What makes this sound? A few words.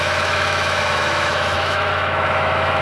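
generator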